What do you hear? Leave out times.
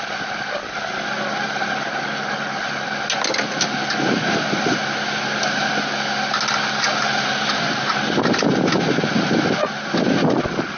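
Honeybees flying around a trailer load of stacked beehive boxes, a steady hum under scattered sharp clicks and knocks.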